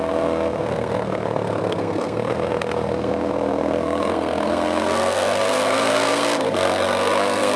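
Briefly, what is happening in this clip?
Royal Enfield Interceptor 650's 648 cc parallel-twin engine, running with its exhaust silencers removed, under way on the road.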